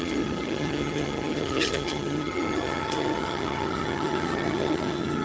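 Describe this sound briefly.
Sanitaire SC899 commercial upright vacuum cleaner running steadily over carpet, its motor whine and hum shifting a little in pitch now and then.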